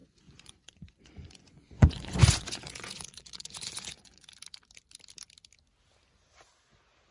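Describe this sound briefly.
Bedding and plastic bags rustling and crinkling as they are handled in a car's cramped interior.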